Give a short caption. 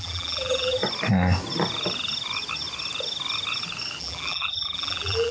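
Frogs calling in the background, a steady chorus of repeated pulsed croaks.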